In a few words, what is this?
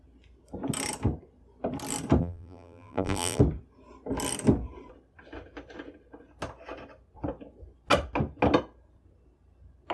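ratchet wrench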